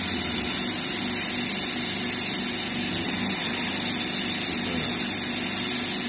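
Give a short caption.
Nakanishi EM25-5000 electric motor spindle with NR-311 attachment running steadily at speed on a test run: an even hum over a steady hiss.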